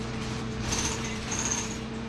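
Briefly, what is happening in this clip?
Inside the cabin of a Dennis Dart SLF single-deck bus under way: a steady engine drone with road and tyre noise.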